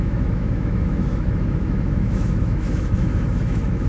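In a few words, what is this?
rumble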